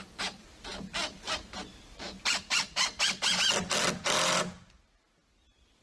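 Cordless drill driving a screw into a pressure-treated wooden rail board. The trigger is pulsed in short bursts that come quicker and louder, with faint squeaks as the screw bites, then one longer run that stops sharply about four seconds in as the screw seats.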